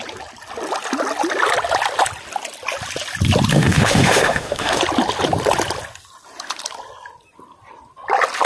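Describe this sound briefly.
Shallow muddy water splashing and sloshing as a Doberman rolls and moves about in it, coming in irregular bursts with short pauses between them.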